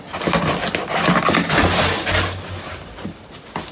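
A cardboard shipping box being opened by hand: scraping and rustling of the cardboard lid and flaps with a few sharp clicks over the first three seconds or so, then quieter.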